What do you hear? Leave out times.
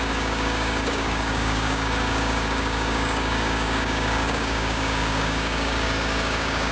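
Engines running steadily from a REED A30HP Rockmaster trailer-mounted concrete line pump working beside a ready-mix truck that is discharging pea-gravel concrete into the pump's hopper.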